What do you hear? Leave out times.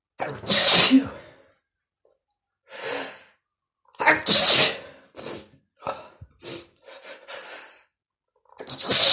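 A man sneezing over and over in a fit.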